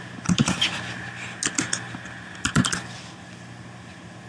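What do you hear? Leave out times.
Computer mouse clicks and keyboard keystrokes in scattered short groups.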